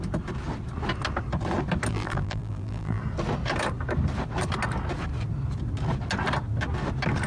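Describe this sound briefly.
Adjustable wrench clicking and clinking on a Freightliner Cascadia radiator drain plug as it is backed out in repeated half turns.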